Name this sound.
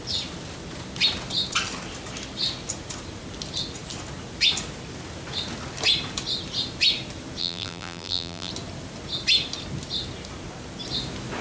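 songbird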